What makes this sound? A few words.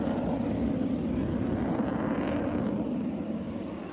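jet engine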